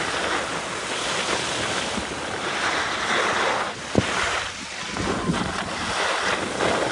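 Skis hissing and scraping over packed snow, the sound swelling and easing about every two seconds with each turn, mixed with wind on the microphone.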